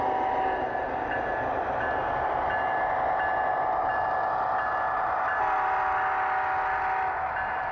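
Sound-equipped model BNSF diesel locomotives running past close by, with diesel engine and rolling noise from their small onboard speakers. A multi-note horn sounds briefly at the start and again, held for about two seconds, near the end.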